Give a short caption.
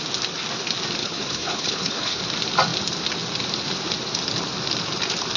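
Heavy rain and hail falling on wet ground.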